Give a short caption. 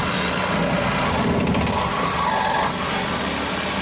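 Power saw running steadily while cutting through a truck's bump stop.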